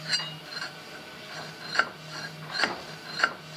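Hand-tool work on steel: about five short, sharp scraping strokes at irregular intervals, over a faint steady low hum.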